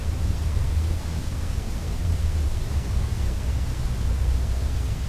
Sankt Peter-Ording, Germany - a windy silence in a church/ stille u wind in einer dorfkirche
about two minutes of the inner space of the small church of saint peter, in st. peter ording; ca. zwei minuten stille, bei gleichzeitigem wind in der kirche st. peter in st. peter ording / ca. due minuti di silenzio dalla chiesa di san pietro di st peter ording, con qualche macchia del vento fuori dalla chiesa